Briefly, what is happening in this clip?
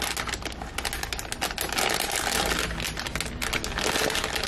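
Clear plastic packet crinkling, with die-cut cardstock pieces rustling, as hands open it and pull the shapes out. The crackling goes on throughout in quick, irregular bursts.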